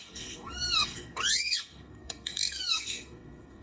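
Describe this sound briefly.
Indian ringneck parakeets calling: a few short chirps.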